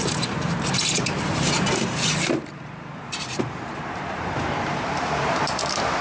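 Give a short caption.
Unboxing handling noise: irregular clicks, taps and scrapes of the plastic drone body and its styrofoam packaging being handled.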